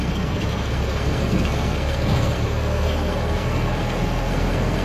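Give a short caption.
Steady engine and road noise of a moving vehicle.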